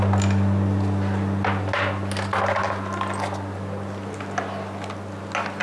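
A few sharp knocks and light clatter of wooden picture frames being lifted off a wall and handled, over a low steady hum that slowly fades.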